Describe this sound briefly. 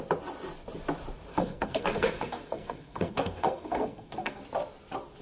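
Hands working a half-inch hose onto a mower engine's plastic oil-drain nipple: scattered rubbing, scraping and small clicks in uneven clusters with short pauses.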